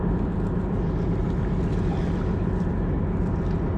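Steady low mechanical hum of ships lying at anchor in the distance.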